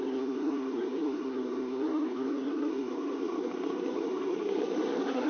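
GenMax GM10500 inverter generator running steadily under a heavy load of about 7.5 kW, a constant engine hum that grows slightly louder toward the end.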